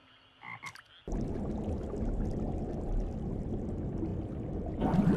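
A single water drop plinks, then a low underwater rumble with gurgling bubbles starts suddenly just under one and a half seconds in and swells near the end: a body sinking through deep water.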